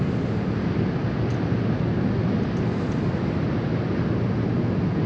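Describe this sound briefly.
Steady low rumbling outdoor ambience.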